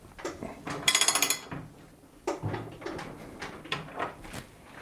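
Hand ratchet wrench clicking in a quick run of rapid ticks, followed by scattered clinks and knocks of steel tools on metal, as the rear axle and chain adjuster of a motorcycle are tightened by hand.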